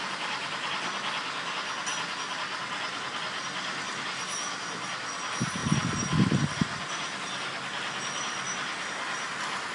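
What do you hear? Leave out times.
Märklin H0 model trains running on plastic-roadbed track.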